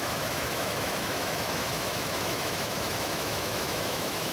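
Mountain stream rushing over boulders, a loud, steady rush of water with no let-up.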